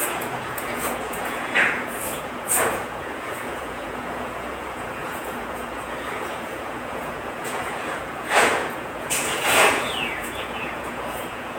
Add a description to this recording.
place: Where I live with my wife, people here is nice; the main street 大埔路(Da-pu Rd.) have most stores which provide our living, includes post office and 7-11. But the site I take this recording, which is my rented house, doesn't have any stores in the community, and very, very quiet, that you can heard it from the recording I take. recording: Don't have much sounds, except someone is ready to drive and argue with his wife's door slang of the car, or riding on the motorcycle which is popular down here(Taiwan). situation: A carless morning, and it's just few people outside go for job or school, most of the people nearby is staying home doing their business, which is sleep taking, house work doing, or net-surfing through the smart phone.